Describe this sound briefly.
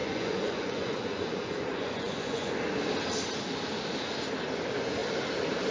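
A departing passenger train hauled by an EP07 electric locomotive going past.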